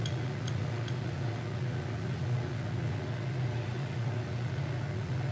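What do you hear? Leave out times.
Steady hum of a running workshop electric motor.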